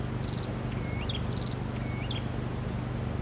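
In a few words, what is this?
bird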